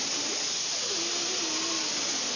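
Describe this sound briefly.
Compressed air hissing steadily from an air-line nozzle held at a rear-wheel oleo leg cylinder.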